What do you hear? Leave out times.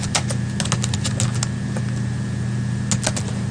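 Computer keyboard being typed on in short runs of faint key clicks.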